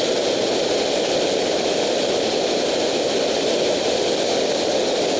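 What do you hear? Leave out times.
Steady rush of river water pouring over a low dam spillway, an even noise without breaks or changes.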